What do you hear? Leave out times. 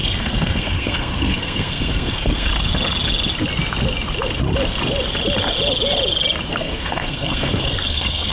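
Night insects chirping in a steady repeating pattern, over scattered rustles and knocks from wild boar and their piglets rooting through dry grass and leaf litter.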